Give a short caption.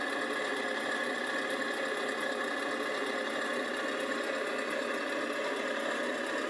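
1/14 scale radio-controlled IVECO 4x4 dump truck running with a steady, even mechanical sound that holds level throughout, with no low bass.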